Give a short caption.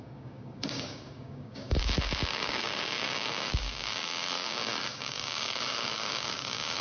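Metal bracket parts being handled and set down with several sharp clanks.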